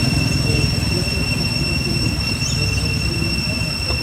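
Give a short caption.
Outdoor ambience with a steady high insect trill throughout.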